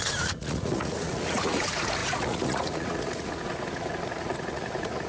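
Wind and moving water around a small aluminium boat on open water, a steady noise, with a short burst of noise near the start.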